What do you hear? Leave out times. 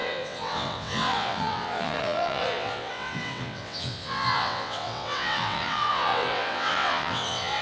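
Sounds of an indoor basketball game in a gym: a ball bouncing on the court, with crowd and players' voices calling throughout.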